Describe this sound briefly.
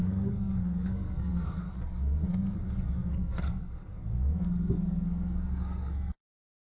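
Car engine and road rumble heard from inside the cabin while the car rolls slowly, with a few sharp knocks.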